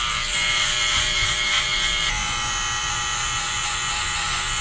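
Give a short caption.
Cordless hair trimmer buzzing steadily as its blade cuts hair at the neckline and around the ear.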